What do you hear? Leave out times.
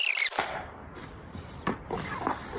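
Hockey slap shots.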